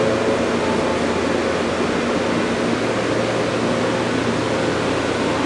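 Shinano Railway 115-series electric train standing at the platform with its doors open: a steady hum and rush from its onboard equipment, unchanging throughout.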